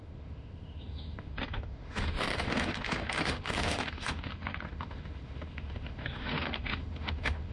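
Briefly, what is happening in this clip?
Paper wrapping rustling and crinkling as a burger in a flatbread is handled and folded on it, in two spells.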